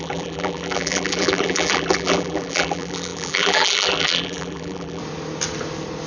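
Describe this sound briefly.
Metal clinks and light rattles of a ratchet, socket and extension being handled as a long bolt is drawn out of a Briggs & Stratton mower engine's carburetor mounting.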